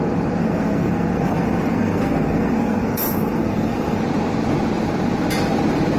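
Newmed Kronos S benchtop steam autoclave running, a steady mechanical hum with a faint tone in it. A sharp click comes about three seconds in, and a fainter click near the end.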